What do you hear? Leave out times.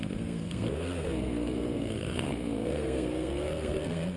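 Motocross bike engine at race pace, revving hard and dropping off over and over as the rider works the throttle and gears.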